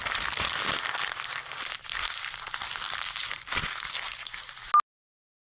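Paper crinkling and tearing: a dense crackle of small clicks lasting about five seconds that cuts off abruptly with a short beep.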